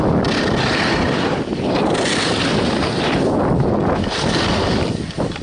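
Wind buffeting the microphone of a skier's camera during a downhill run, a loud steady rushing rumble with hiss from skis sliding on the snow. It briefly drops near the end.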